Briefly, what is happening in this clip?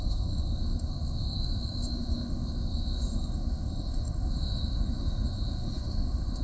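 A steady high-pitched insect trill, cricket-like, over a continuous low rumble, with a few faint high ticks scattered through.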